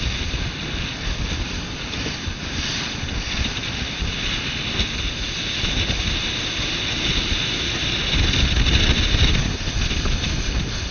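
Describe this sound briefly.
Wind buffeting the microphone and water rushing past a fast-moving motorboat.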